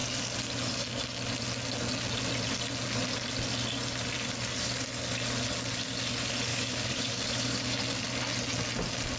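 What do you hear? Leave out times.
Pork rack chops sizzling steadily as they fry in fat in a stainless steel pan, over a low steady hum.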